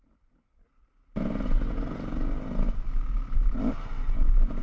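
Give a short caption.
Enduro dirt bike engine running on a helmet camera, its note rising and falling with the throttle, over clatter and knocks from the bike crossing a rough, rutted dirt trail, with a steady low rumble of wind on the microphone.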